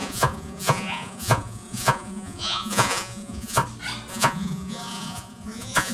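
A Takeda Classic 240 mm kitchen knife chopping cucumber on an end-grain wooden board: the blade knocks on the board about twice a second in an even rhythm.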